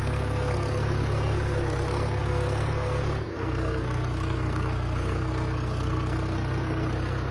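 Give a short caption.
Mahindra 415 DI XP Plus tractor's diesel engine: a few clicks.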